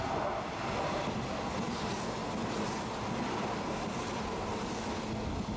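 A Hanshin electric multiple-unit train on a through limited express runs through a station at speed without stopping. Its wheels clatter rhythmically over the rail joints, with a steady whine above the running noise.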